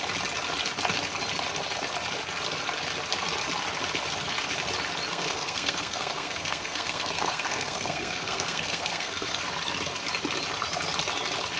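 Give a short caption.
A hose's water jet splashing steadily into a metal tub that is already full of water, a constant gushing hiss with small splashes and ticks scattered through it.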